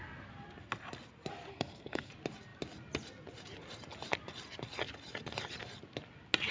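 Metal spatula stirring thick, hot roselle jam in a steel wok, with irregular clicks and taps of the spatula against the pan and a louder noisy burst near the end.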